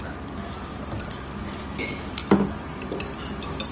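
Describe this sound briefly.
Chopsticks clicking and scraping against a ceramic plate while cutting into fried tofu.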